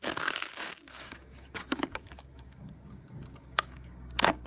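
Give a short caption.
Empty plastic water bottles being crushed under sneakers, crackling and crunching as they collapse, with scattered single cracks and steps on the pavement.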